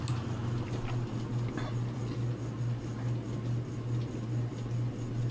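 Low steady hum in a quiet room, with a faint double click of a computer mouse just after the start as the video player is switched to full screen.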